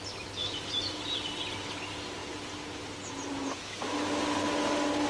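Small electric motors of a radio-controlled fishing bait boat whining steadily as it runs across the water, getting clearly louder a little past halfway as it comes closer. Birds chirp faintly over the first half.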